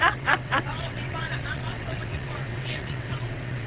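Steady low drone of a bus, heard from inside its cabin, under a burst of women's voices in the first second and faint chatter after.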